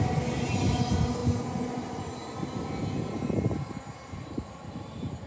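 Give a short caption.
Elizabeth line Class 345 electric multiple unit moving away from the platform, a steady electric hum over the rumble of its wheels on the rails.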